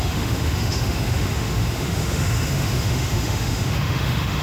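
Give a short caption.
Busy city street traffic: a steady rumble of cars and motorbikes passing.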